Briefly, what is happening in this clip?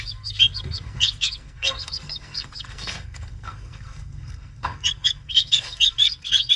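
Newly hatched chicks peeping: a brood of chicks giving many short, high peeps in quick succession.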